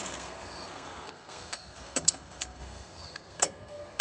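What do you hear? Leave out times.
Impact wrench hammering at a small truck's wheel lug nuts to loosen them. It runs in three separate bursts, the last one the longest, with small clicks in between.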